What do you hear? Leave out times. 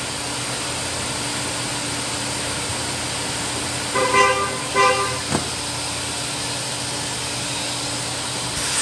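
Mytee Lite 8070 carpet extractor running steadily.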